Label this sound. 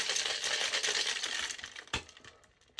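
cocktail shaker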